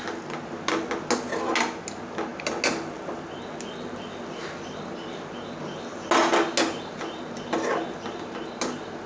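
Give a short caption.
A spatula stirring thick okra masala in a nonstick frying pan: irregular scrapes and knocks against the pan.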